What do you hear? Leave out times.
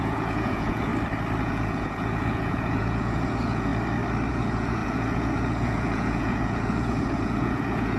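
A farm tractor's engine running steadily while it drags a land leveler with a roller across dry, dusty soil. The sound briefly swells.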